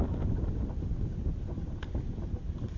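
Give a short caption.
Wind buffeting the microphone.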